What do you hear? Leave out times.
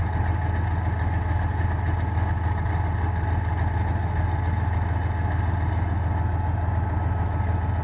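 Tank engine running steadily: a loud, unchanging low drone with a steady higher whine above it.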